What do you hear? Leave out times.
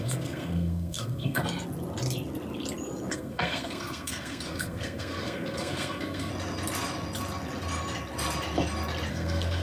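Close-up chewing of chili cheese fries, with a metal fork clicking and scraping as it scoops fries off a wooden board.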